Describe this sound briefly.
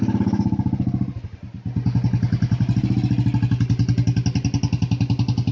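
Loud, rapidly pulsing motor-like drone from the light-and-sound show's loudspeakers.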